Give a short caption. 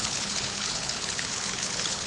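Rain falling on paving: a steady hiss with faint scattered ticks of drops.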